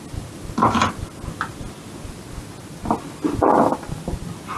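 Chef's knife chopping green beans on a wooden chopping board: a few separate knocks of the blade on the board, the loudest about a second in and just before four seconds in.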